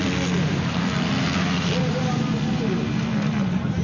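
230cc off-road motorcycle engines running and revving, the pitch rising and falling as the riders work the throttle around a dirt track; voices can be heard alongside.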